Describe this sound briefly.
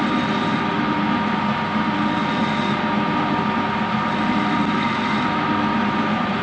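Metal lathe running steadily while cutting a piston ring groove in an aluminium piston: an even mechanical hum with a few steady whining tones from the motor and gearing.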